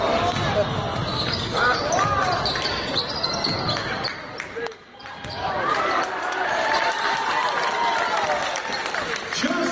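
A basketball dribbled on a hardwood gym floor, mixed with players' and spectators' voices echoing in the hall. The sound dips briefly about four and a half seconds in.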